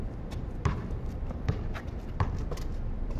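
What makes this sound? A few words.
basketball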